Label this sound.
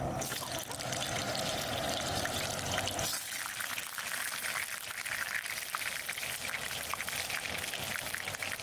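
frying pan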